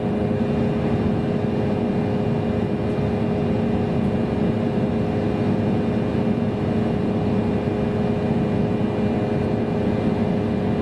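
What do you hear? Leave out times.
Airliner cabin noise inside an Embraer E175 in flight: the steady roar of its wing-mounted General Electric CF34 turbofans and the rushing air.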